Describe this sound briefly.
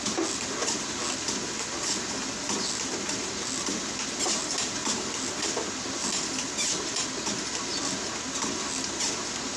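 Treadmill running at a slow walking pace.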